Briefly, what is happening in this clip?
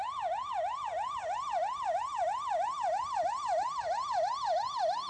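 Siren of an Iveco 160E28 / Magirus aerial ladder fire truck on an emergency call-out.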